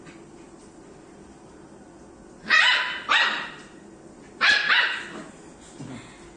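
Rottweiler puppy giving three high-pitched barks at a broom being swept at it: two in quick succession, then a third about a second and a half later.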